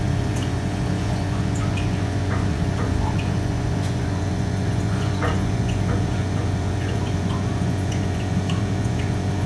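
Steady low hum of an aquarium's filter pump, with faint scattered ticks and drips of water.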